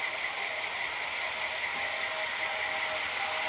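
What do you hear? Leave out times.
Model railroad passenger train pulled by cab-unit diesel locomotives rolling past, with a steady diesel-engine running sound and a constant high whine.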